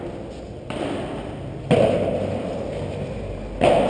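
Padel ball hits in a rally: three sharp knocks about a second or two apart, the last two the loudest, each echoing in a large hall.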